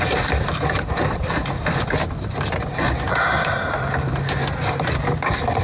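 USB cable being worked through holes in the plastic center-console trim by hand: faint rubbing and scraping with scattered small plastic clicks.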